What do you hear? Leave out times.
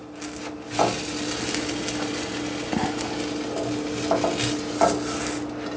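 An egg-white crepe sizzling in a nonstick frying pan on a gas burner.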